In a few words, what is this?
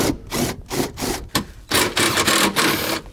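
power drill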